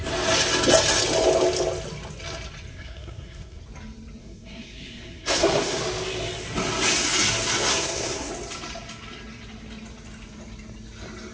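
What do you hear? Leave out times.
Two Kohler Dexter urinals flushed one after the other by their flushometer valves, each a sudden rush of water.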